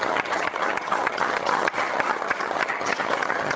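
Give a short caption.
Audience applauding: many people clapping at once, dense and steady.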